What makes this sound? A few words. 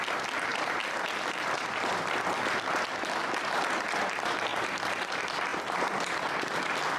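audience applause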